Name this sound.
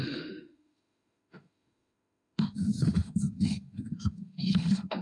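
handling noise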